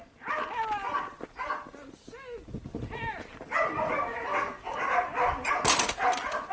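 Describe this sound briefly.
A dog barking and yipping in repeated short, high-pitched bursts while running.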